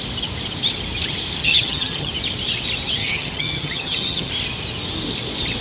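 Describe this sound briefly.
Bushland ambience.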